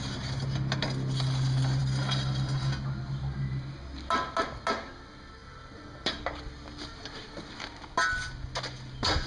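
Sharp metal clanks and clinks, several in quick succession about four seconds in and a few more near the end, as the steel lid of a melting furnace and a slotted steel strap are handled. Under them a low steady hum stops about four seconds in and comes back near the end.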